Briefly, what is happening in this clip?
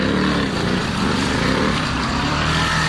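Honda Big Red's engine running under load through deep mud.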